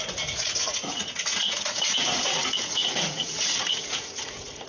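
Hot hardwood lump charcoal poured from a metal chimney starter into a Weber kettle: a dense run of clinking and tumbling pieces, busiest about two to three and a half seconds in, then thinning out.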